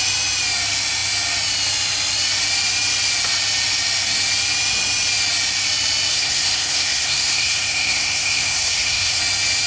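Electric drill running steadily at high speed, spinning an engine valve against its seat to lap (grind) it into the cylinder head; the whine wavers slightly in pitch and cuts off right at the end.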